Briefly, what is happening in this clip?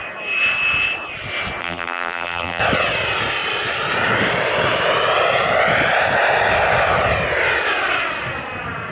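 Miniature gas turbine of a radio-controlled model jet whining as the plane flies overhead.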